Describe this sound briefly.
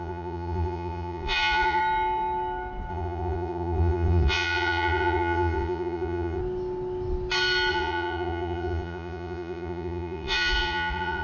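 A single church bell tolling slowly.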